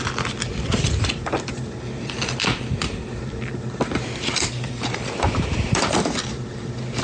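Paper pages of a printed booklet being handled and turned: soft rustling with a scattered handful of light, sharp clicks.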